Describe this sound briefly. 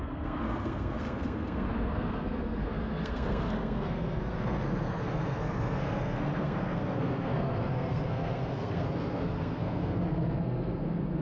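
An airplane flying over.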